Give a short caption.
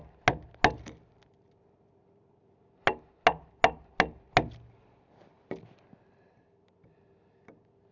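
An axe, held short near its head, chopping out a cog notch in a log: sharp blows into the wood in six quick runs of about seven to twelve strikes each, with short pauses between the runs.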